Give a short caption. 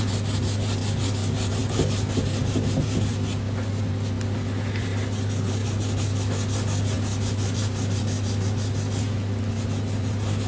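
Crayon rubbing on paper in continuous scratchy shading strokes, faint, over a steady low hum.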